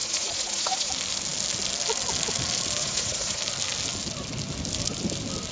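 Garden hose spray pattering and hissing onto a flat board laid over a bathtub.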